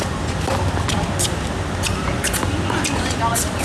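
A tennis racket strikes a ball close by with one sharp pop about two-thirds of a second in. Fainter ball hits and bounces follow from farther across the court, over a steady low hum.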